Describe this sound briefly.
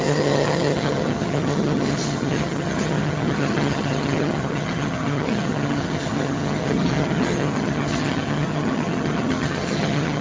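Loud, steady mechanical rumble and rattle inside a sow barn, with a few sharp metallic clanks along the way.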